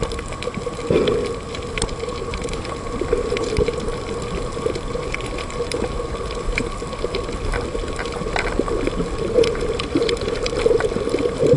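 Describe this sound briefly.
Underwater sound recorded with the camera submerged: a steady hum at two pitches runs under scattered sharp clicks and crackles.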